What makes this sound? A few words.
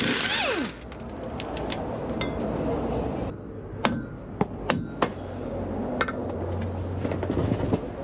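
tools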